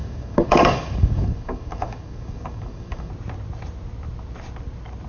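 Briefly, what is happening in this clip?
Irregular metal clicks and ticks from a T40 Torx bit on an extension and ratchet backing a bolt out of a sport-bar bow bracket.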